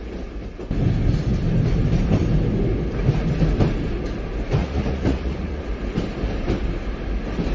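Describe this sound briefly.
HO scale model passenger train rolling past, its wheels clicking over the rail joints over a steady rushing noise.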